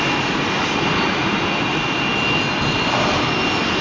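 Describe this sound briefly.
Steady machinery noise of a factory floor.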